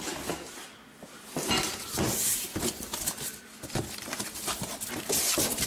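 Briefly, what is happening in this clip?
Handling noise of cardboard boxes and garage clutter being moved and touched.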